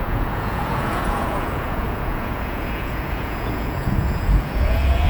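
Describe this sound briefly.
Motor vehicle running with steady road noise and low rumble.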